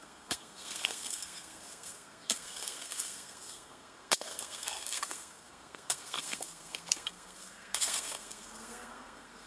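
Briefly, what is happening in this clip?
A hand digging tool striking and scraping into packed rubble and trash, with irregular clinks and knocks of loose debris as it is pried loose.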